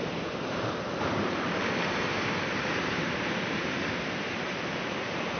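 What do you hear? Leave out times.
Ocean surf: small waves breaking and washing up a sandy beach, a continuous rushing that swells and eases with each wave.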